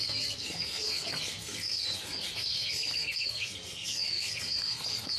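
Many caged songbirds chirping together: a dense run of short, high, down-slurred chirps repeating over and over, with a bird fluttering its wings in a cage and a few light knocks.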